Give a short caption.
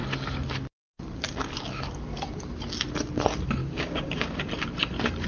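Close-miked chewing of fresh apricot: soft, wet mouth clicks and smacks.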